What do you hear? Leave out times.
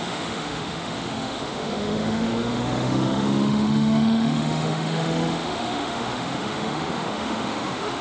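Traffic on a wet road: a steady hiss of tyres on wet asphalt.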